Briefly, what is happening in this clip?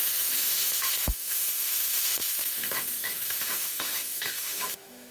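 Hot oil sizzling in a steel wok as chopped shallots and garlic are stir-fried, the spatula scraping and clacking against the pan.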